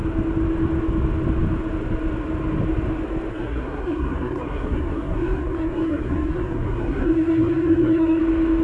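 Pratt & Whitney PW4070 turbofans of a Boeing 777-200ER at taxi power, a steady hum over a low rumble. The hum grows a little louder over the last couple of seconds.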